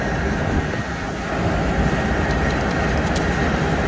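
Steady drone of farm machinery running, with low wind rumble on the microphone and a few faint light clicks.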